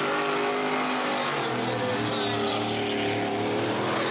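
Pickup truck V8 engines running hard at high revs as the trucks race around the track. The engine note shifts briefly about two seconds in, then holds steady.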